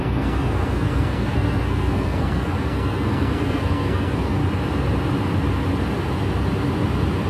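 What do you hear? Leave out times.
Boat engine running steadily: a continuous low drone with a constant hiss over it.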